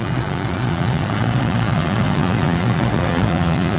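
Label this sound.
leaf vacuum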